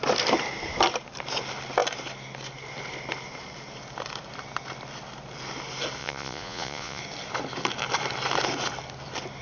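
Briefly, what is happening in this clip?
Crackly rustling of a Dacor scuba buoyancy compensator vest's nylon fabric and pocket as it is handled.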